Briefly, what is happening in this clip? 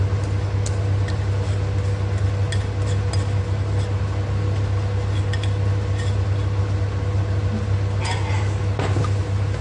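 Wire whisk scraping thick banana loaf batter out of a mixing bowl into a loaf pan, with light clicks of metal on the bowl, over a steady low hum.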